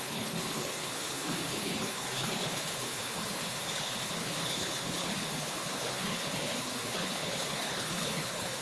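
Parrot AR.Drone quadcopter in flight, its four propellers and small electric motors giving a steady whirring hiss with a high whine. The sound drops out for an instant right at the start.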